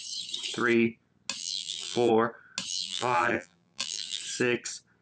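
VG10 steel kitchen knife pushed across a wet whetstone in even strokes, about five scrapes roughly a second and a quarter apart, each stroke followed by a man counting it aloud.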